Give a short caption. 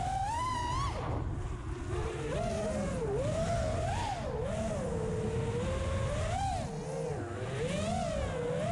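The brushless motors of an FPV freestyle quadcopter, Newbeedrone Smoov ring-magnet motors, whining as the pitch rises and falls over and over with throttle changes.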